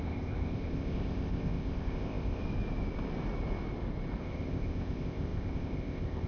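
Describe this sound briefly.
Airflow rushing over the action camera's microphone in a tandem paraglider flight, a steady loud rush of wind.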